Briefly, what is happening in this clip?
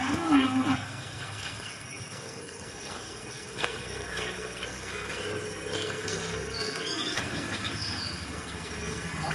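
A cow mooing.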